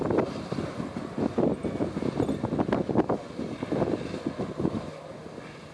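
Personal watercraft (jet ski) engine running hard to power a flyboard's water jets, a loud rushing noise that surges irregularly and eases off near the end.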